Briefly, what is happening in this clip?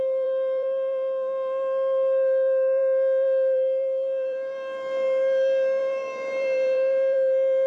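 ASC T-128 rotating tornado siren sounding the steady Alert tone.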